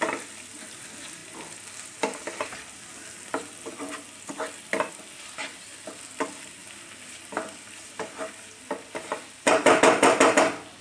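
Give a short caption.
Sliced onions and capsicum sizzling in oil in a non-stick kadhai while a wooden spatula stirs them, knocking and scraping against the pan in irregular strokes.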